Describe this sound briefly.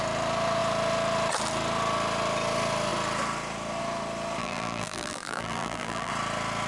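The small gas engine of a Split-Fire 3490 log splitter running steadily, with a higher tone that comes and goes as the splitter works.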